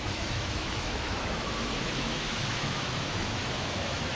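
Steady rush of spraying and falling water from a water-park splash play structure, an even hiss with a low rumble underneath.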